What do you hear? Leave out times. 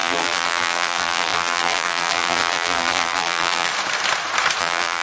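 Steady medium rain: a dense, even patter of many drops, with scattered louder single drop hits standing out.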